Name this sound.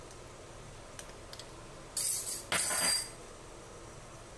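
spoon and bowl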